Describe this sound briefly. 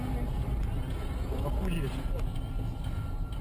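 Dashcam audio of road crashes.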